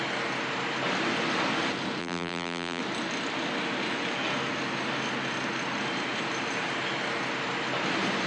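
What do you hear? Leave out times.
Steady city ambience.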